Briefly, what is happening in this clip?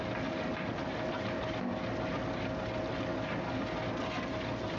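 A cassava brush washing and peeling machine running steadily. Its drive hums at one pitch under the dense clatter of cassava roots tumbling over the rotating brush rollers, with the hiss of the water spray.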